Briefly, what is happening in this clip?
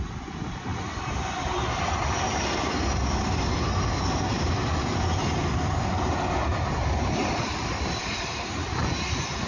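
Great Western Railway Intercity Express Train passing close by on the line, a dense rumble of wheels on rail.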